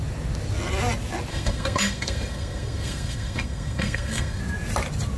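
Scattered light clicks and knocks of a removed plastic intake manifold with its throttle body being handled and turned over on a concrete floor, one louder knock about one and a half seconds in, over a low steady hum.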